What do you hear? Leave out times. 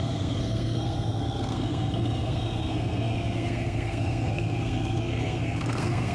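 Quad bike (ATV) engines running at idle with a steady hum.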